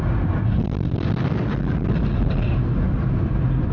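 Missile launch from a warship's deck launcher: a loud, steady rushing roar of rocket exhaust.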